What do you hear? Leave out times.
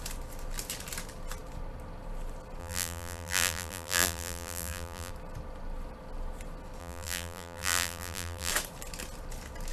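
Foil trading-card pack wrappers being torn open and crinkled by hand, a string of short rips and crackles, along with the cards being handled.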